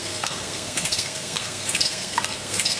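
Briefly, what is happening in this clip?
Automatic block capacitor forming machine cycling.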